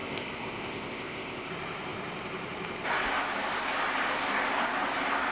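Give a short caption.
Steady noise with a faint low hum.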